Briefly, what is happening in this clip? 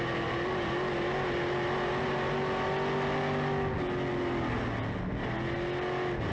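SportMod race car's V8 engine running hard, heard from inside the car. The revs drop and climb back several times as the throttle is lifted for the turns and reapplied on the straights.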